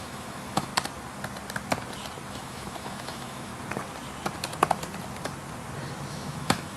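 Computer keyboard being typed on: faint, irregular keystrokes, several clustered a little past the middle.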